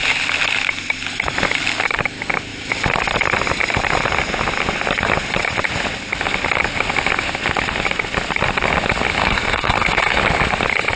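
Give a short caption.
Water rushing and spraying around a slalom water ski and against a chest-mounted camera, with wind buffeting the microphone, as the skier is towed behind a boat.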